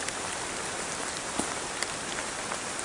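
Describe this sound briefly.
Steady rain falling on forest leaves, a continuous hiss full of small drop ticks, with a few sharper ticks standing out.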